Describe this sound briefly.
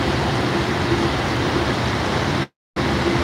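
Steady urban background noise of street traffic and a constant machine hum, with no distinct events.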